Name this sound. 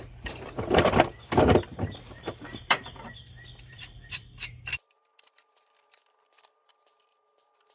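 wrench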